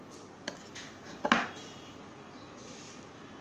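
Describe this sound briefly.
A few clinks and knocks of a steel bowl and kitchen utensils being handled.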